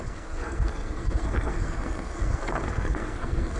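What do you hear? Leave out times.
Mountain bike riding over a snow-covered track: wind noise on the camera's microphone over an uneven low rumble from the tyres and bike.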